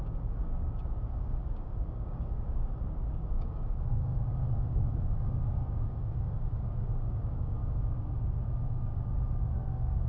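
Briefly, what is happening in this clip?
Steady drone of a MAN TGA truck's diesel engine and tyres, heard from inside the cab while cruising.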